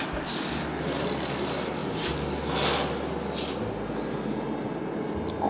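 Handling noise from a handheld camera carried through a room: a steady rustling haze with a few irregular light knocks and swishes.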